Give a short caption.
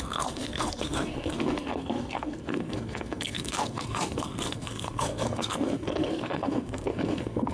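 Close-miked eating: crispy fried chicken nuggets and french fries dipped in cheese sauce, bitten and chewed in a steady run of crunches.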